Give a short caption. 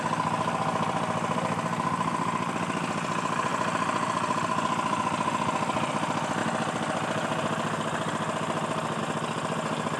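Motor of a brick-making machine running steadily, with a constant hum.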